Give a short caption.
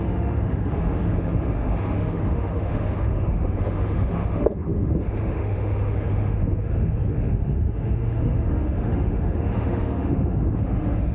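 Suzuki Burgman 650 maxi-scooter's parallel-twin engine running while riding, a steady low hum, with wind buffeting the microphone.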